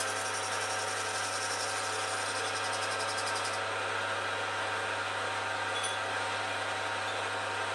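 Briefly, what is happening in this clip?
Metal lathe running with a steady motor hum and gear whine while it takes a cut on a new axle pivot bush.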